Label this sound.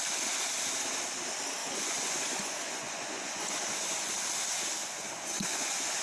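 waves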